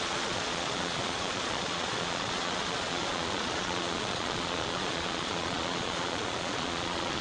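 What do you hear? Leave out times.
Steady, loud rush of airflow over a wing-mounted camera's microphone in flight: an even hiss with no engine tone standing out.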